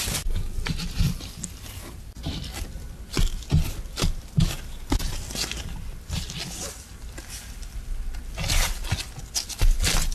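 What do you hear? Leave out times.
Gloved hands handling soft yeast dough on a work surface: a rustle of cloth or wrap early on, a quick run of soft pats as a dough ball is pressed flat, and a longer stretch of rubbing as the dough is worked back into a ball.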